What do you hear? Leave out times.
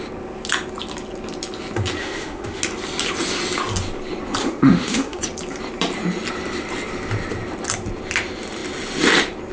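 A person chewing a mouthful of cheese pizza topped with pork and beans, with frequent short wet clicks of lips and tongue.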